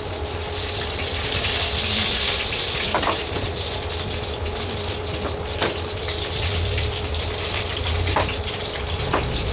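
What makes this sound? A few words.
knife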